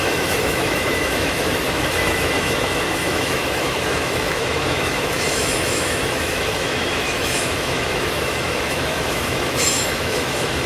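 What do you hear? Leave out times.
Flatcars of a long train rolling past at speed: a steady heavy rumble of steel wheels on rail with clicking over the rail joints and brief high-pitched wheel squeals now and then.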